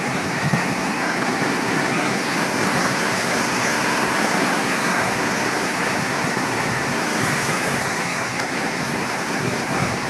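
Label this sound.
ocean waves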